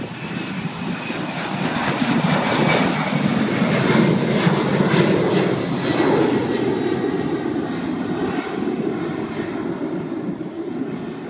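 A Japan Airlines Boeing 767-300ER's twin General Electric CF6-80C2 turbofans at takeoff thrust as the jet lifts off and climbs away: a loud jet roar with a high whine that slides slowly down in pitch. It builds to its loudest around the middle, then fades toward the end.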